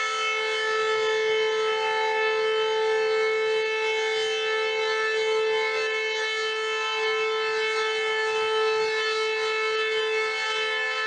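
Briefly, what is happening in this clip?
Civil defense siren sounding one long, steady tone, sounded in remembrance of the Ghetto Uprising.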